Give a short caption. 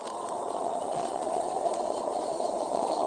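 Gas-fired live-steam G-scale model Mallet locomotive (Regner RhB G 2/3+2/2) running under steam: a steady hiss of steam and exhaust, with the wheels running on the track.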